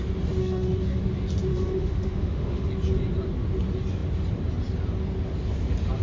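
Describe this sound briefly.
Regional passenger train running along the track, heard from inside the carriage.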